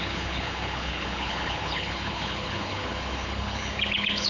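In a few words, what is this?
bird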